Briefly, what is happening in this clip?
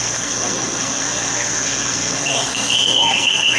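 Steady high-pitched insect chorus, typical of crickets.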